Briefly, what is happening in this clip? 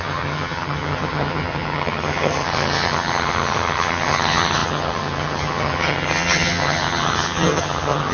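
Outdoor noise on a phone's microphone.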